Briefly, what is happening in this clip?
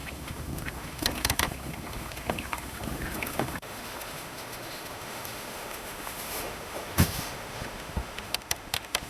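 A kayak moving across calm water: small splashes and knocks at the hull.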